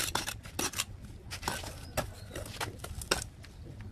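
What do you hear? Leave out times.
A steel bricklaying trowel scraping mortar and tapping bricks as they are bedded.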